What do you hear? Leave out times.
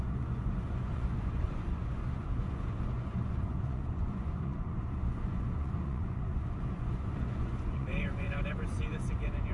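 Steady low rumble of a car driving, heard from inside the cabin: tyre noise on rough asphalt mixed with the engine, holding even throughout.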